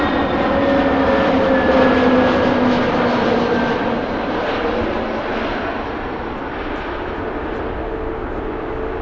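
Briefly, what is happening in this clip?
Airbus A321neo (A321-251NX) on landing approach.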